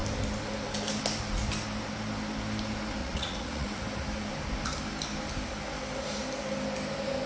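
Monkeys tearing at and chewing fresh lotus seed pods: scattered soft squishing and little crunchy clicks, over a steady low hum.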